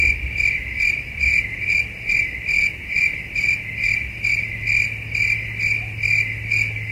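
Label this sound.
insect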